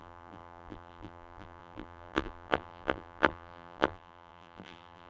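Stones knocking against stone as small stones and clay are worked in by hand beside a large stone lining a fire pit: a few light ticks, then a run of five sharp knocks, about three a second.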